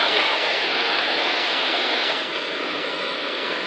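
Waterfall close by: a steady, dense rush of falling water, growing a little quieter about halfway through.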